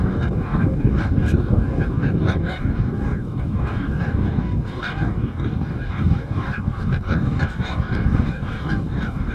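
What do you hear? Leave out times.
A large flock of Canada geese honking overhead: a dense, continuous clamour of many overlapping calls, with wind rumbling on the microphone.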